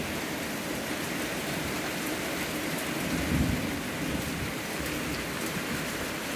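Steady loud hiss, with a brief low rumble about three seconds in.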